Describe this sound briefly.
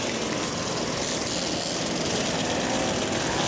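A column of small two-stroke mopeds and motorcycles riding past, many engines buzzing together at once.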